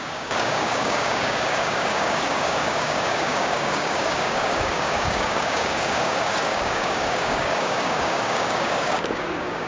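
Steady rushing of running creek water, starting abruptly about half a second in and cutting off about a second before the end.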